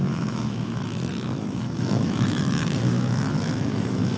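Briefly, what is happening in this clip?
Motocross dirt bikes racing on the track, their engines revving with the pitch rising and falling.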